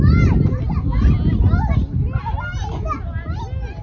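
Children playing on a playground: high-pitched voices calling and chattering over one another, with a low rumbling noise underneath that is heaviest in the first second.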